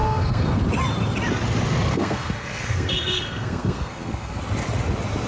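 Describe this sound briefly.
Street traffic heard from a moving motorcycle: a steady low rumble of engine and wind on the microphone.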